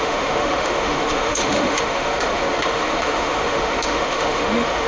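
Irregular light metallic clicks and taps, about six of them, from hand tools on the rocker-arm valve adjusters of a Hino 260 Ti six-cylinder diesel. The valve clearance is being set on cylinder 2 with the engine stopped, over a steady background hum.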